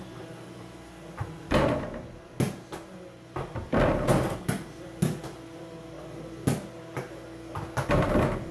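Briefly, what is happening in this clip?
Mini basketball repeatedly striking an over-the-door hoop's backboard, rim and the door it hangs on: a dozen or so irregular knocks, several with a short rattle of the hoop and door after them.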